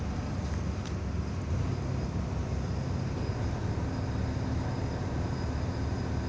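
Tugboat's diesel engine running steadily, an even low rumble.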